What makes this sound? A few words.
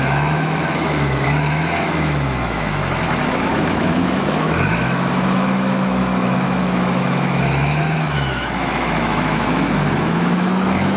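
car engine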